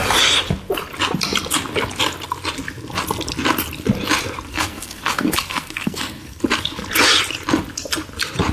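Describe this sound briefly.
Close-up eating sounds of boiled samgyetang chicken: wet chewing and smacking from several people, with the soft tearing of tender meat pulled apart by gloved hands, as a run of irregular clicks and wet bursts.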